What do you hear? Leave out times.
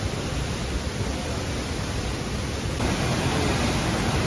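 Tall waterfall rushing into its plunge pool.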